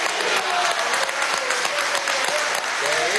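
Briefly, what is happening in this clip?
A roomful of people applauding steadily, with voices rising and falling over the clapping several times as people call out.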